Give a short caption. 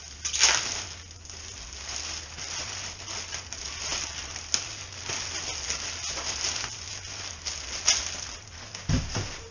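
Cardboard box being handled and a new bicycle wheel pulled out and unwrapped from its plastic bag: irregular crinkling and rustling of plastic and cardboard, with a few sharper crackles.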